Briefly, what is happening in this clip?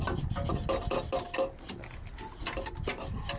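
Metal clinking and knocking from a Peugeot 308's exhaust pipe and its clamp bracket being twisted and worked loose by hand, some knocks ringing briefly.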